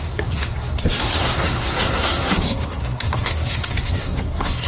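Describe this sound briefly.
A cloth rubbing over glazed kitchen wall tiles, with soft scratchy wiping noise and scattered small knocks over a steady low hum.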